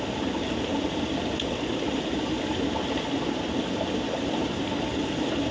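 Steady rush of flowing stream water, with one small click about one and a half seconds in.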